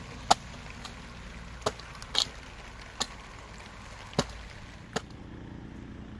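Axe blows chopping into a dry wooden pole: about six sharp, unevenly spaced knocks, two in quick succession around two seconds in. A louder low rush swells and fades about four and a half seconds in.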